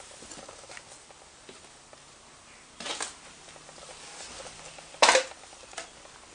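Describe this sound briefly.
Footsteps on a rubble-strewn floor: sparse, faint crunches and knocks at irregular intervals.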